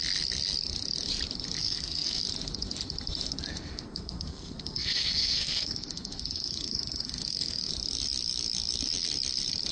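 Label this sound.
insects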